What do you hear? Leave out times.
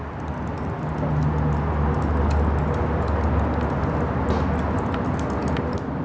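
Shattered tempered-glass table top, its broken pieces still cracking: many small, sharp, irregular clicks and ticks as stress keeps releasing in the fragments. A steady low background rumble runs beneath them.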